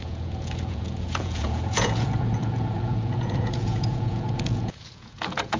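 Pickup truck engine running steadily, revving up about two seconds in as it takes up the pull on a tow rope, then stopping abruptly about five seconds in.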